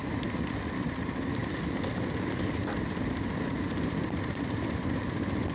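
Wood campfire burning: a steady low rush of flames with irregular sharp crackles and pops, one louder pop about four seconds in.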